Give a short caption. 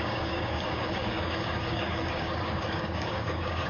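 Electric stainless-steel commercial meat grinder running steadily as it grinds meat, a constant motor hum under a dense grinding noise.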